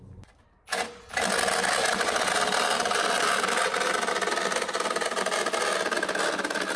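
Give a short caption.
A Sawzall reciprocating saw cutting into the steel shell of a water heater.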